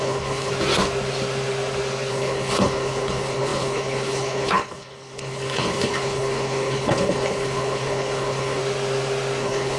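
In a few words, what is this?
knife chopping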